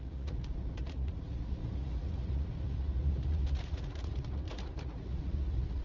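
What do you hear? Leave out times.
Inside a Suzuki Swift driving on a rain-soaked road: a steady low rumble of engine and tyres with the hiss of wet tarmac, and a few short clicks scattered through it.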